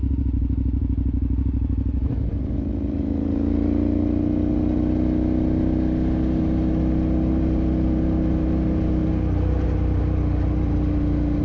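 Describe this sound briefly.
Adventure motorcycle engine running while riding.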